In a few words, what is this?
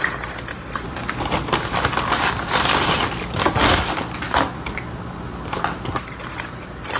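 paper bag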